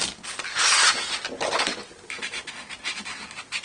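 Sharpened Conté crayon point scratching on paper in drawing strokes. Two longer, louder strokes come in the first two seconds, then quicker, fainter ones.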